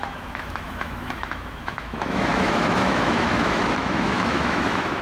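Scattered sharp firecracker pops over road traffic. About two seconds in, a louder rushing noise swells up for around three seconds and then fades.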